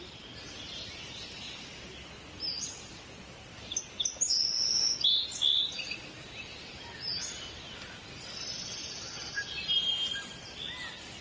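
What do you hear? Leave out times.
Birds chirping.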